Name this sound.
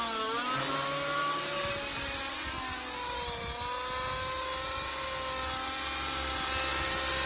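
RC helicopter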